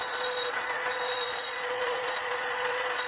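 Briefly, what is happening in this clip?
Handheld router running and cutting a recess into sycamore along a clamped template guide: a steady high whine over the cutting noise.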